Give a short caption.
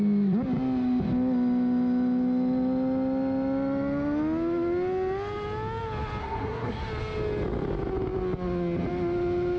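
2007 Suzuki GSX-R 750 inline-four engine running through a Yoshimura R55 slip-on exhaust, heard right at the muffler while riding. It is mostly steady cruising, broken by a few short rev changes at shifts and throttle blips.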